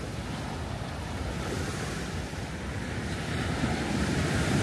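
Ocean surf washing onto a sandy beach, with wind buffeting the microphone; the surf swells louder about four seconds in.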